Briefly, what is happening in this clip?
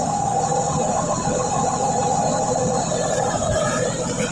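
Low running of a distant Volvo truck engine under a steady high-pitched insect chorus from the forest.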